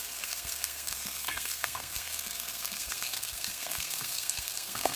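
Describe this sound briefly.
Oil sizzling and crackling in a frying pan under stuffed bell pepper rings.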